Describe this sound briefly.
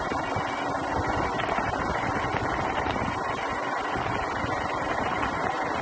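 Engine of a moving two-wheeler running steadily, with wind and road noise heard from the rider's seat.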